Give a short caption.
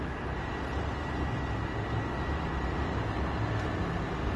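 Loaded log trucks driving past, their diesel engines running with tyre noise.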